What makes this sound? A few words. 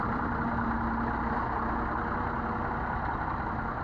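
truck engine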